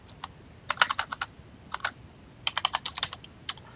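Typing on a computer keyboard: quick runs of key clicks in several short groups with pauses between, stopping shortly before the end.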